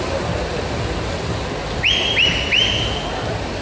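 Steady noise of crowd and splashing water in an indoor swimming hall. About two seconds in, three short, high whistle-like tones sound in quick succession, each rising quickly and then holding.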